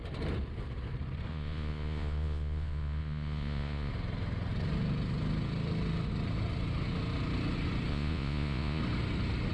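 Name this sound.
mud motor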